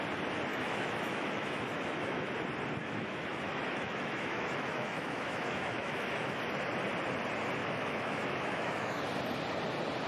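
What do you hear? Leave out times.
Steady loud rush of Niagara's Horseshoe Falls close at hand, mixed with wind on the microphone.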